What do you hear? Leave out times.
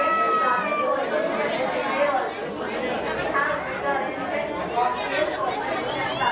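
Many voices talking over one another, mostly high children's voices, in a busy, echoing room: general chatter with no single speaker standing out.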